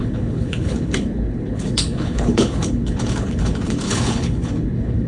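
Sterile surgical gloves being pulled on: a few sharp snaps and light rubbery clicks, with a brief crinkling rustle of the glove wrapper about three and a half seconds in, over a steady low hum.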